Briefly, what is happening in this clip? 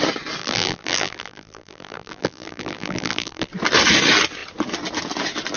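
Wrapping paper torn and crinkled off a gift box in a series of rips.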